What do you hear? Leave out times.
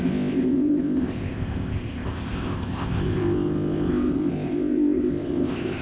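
Motocross bike engine revving up and down as the throttle is worked.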